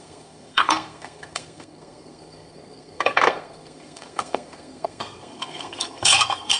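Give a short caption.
Kitchen handling sounds.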